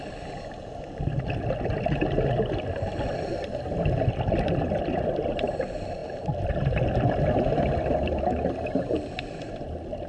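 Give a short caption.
A scuba diver's regulator breathing underwater.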